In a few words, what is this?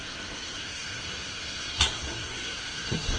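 room tone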